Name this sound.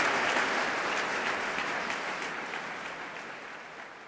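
audience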